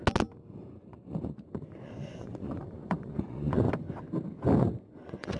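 Rustling and footsteps of someone moving through brambles and dry undergrowth, with wind buffeting the microphone, and a sharp knock just after the start and another near the end.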